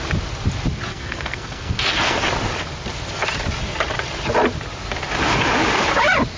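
Surfboard being handled and slid into the back of a car: scattered knocks, then two longer stretches of scraping and rubbing, about one and a half seconds in and again near the end, with short squeaks before the noise cuts off.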